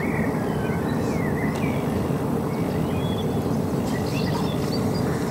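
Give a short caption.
Outdoor night ambience: a steady low rumble with faint, short, wavering chirps scattered throughout.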